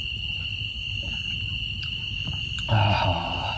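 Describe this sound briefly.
Crickets chirping in a steady high drone.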